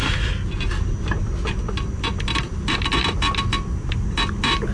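Brake pads and caliper hardware clicking and tapping irregularly as the pads are compressed and worked into the rear brake caliper, with a steady low rumble underneath.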